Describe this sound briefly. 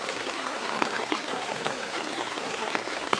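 Steady rain falling: a dense patter of drops with scattered louder individual drop hits.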